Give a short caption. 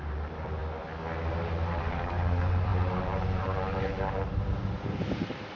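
De Havilland Canada DHC-6-300 Twin Otter's two Pratt & Whitney PT6A turboprops at takeoff power during the takeoff roll, a propeller buzz that swells as the aircraft passes.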